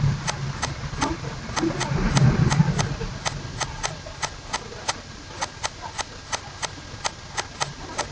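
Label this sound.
ticking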